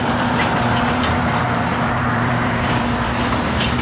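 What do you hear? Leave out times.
Sectional garage door closing under an electric opener: a steady motor hum with the door's running rattle and a few sharp clicks as it rolls down its tracks.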